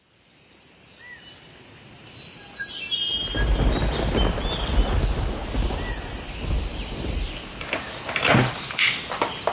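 Small birds chirping with wind rumbling on the microphone; after a cut near the end, a few sharp clicks and rustles as painted pieces are handled.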